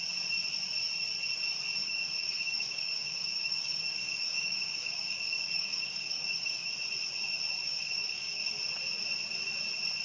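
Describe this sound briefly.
Steady, high-pitched insect chorus, an unbroken drone of forest insects.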